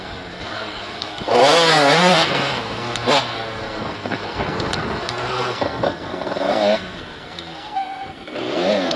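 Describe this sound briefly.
Mini enduro dirt bike engine revving hard and backing off over and over, its pitch climbing and dropping as the rider accelerates and shifts. It is heard close up from the rider's helmet.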